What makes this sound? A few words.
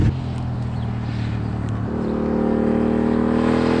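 motorcycle engine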